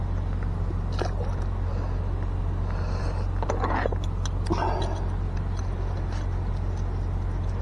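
A steady low rumble, with a few soft clicks and rustles of fingers handling a fishing hook and line.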